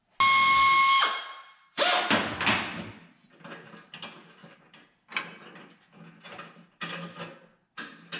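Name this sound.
ratchet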